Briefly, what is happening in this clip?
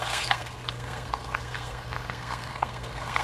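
A silicone spatula stirring penne and vegetables in a stainless steel Stanley camping pot.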